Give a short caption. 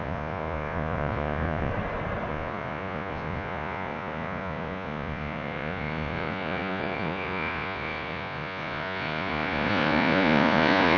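Twin-engine Airbus A321 jet airliner on landing approach.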